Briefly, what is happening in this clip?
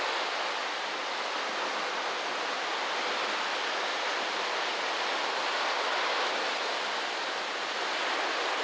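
Small ocean waves breaking on a beach.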